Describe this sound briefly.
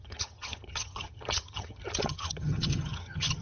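Close-miked biting and chewing of Turkish Ramazan flatbread spread with ajvar: many sharp wet mouth clicks and crunches, with a few deeper thuds in between and short quieter pauses.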